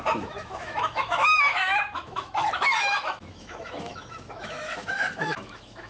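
Ornamental chickens clucking, with a rooster crowing about one and a half seconds in and a shorter call soon after. The calls are quieter in the second half.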